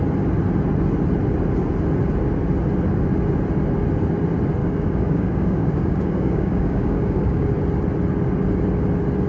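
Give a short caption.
Steady cabin noise inside an Airbus A321 on descent, heard from a window seat over the wing: a continuous low rumble of engines and airflow.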